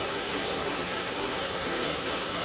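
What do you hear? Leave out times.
Helicopter in flight heard from inside the cabin: a steady engine-and-rotor hum under a broad rushing hiss.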